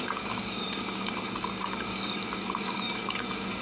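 Keurig K-Mini coffee brewer running a thin stream of coffee into a ceramic mug: a steady pouring trickle with small scattered plinks and a low steady hum underneath.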